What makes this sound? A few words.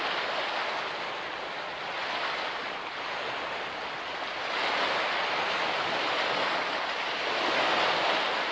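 lapping water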